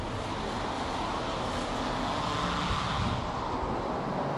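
A car running in a workshop as a steady mechanical noise that swells about a second in and eases off after about three seconds.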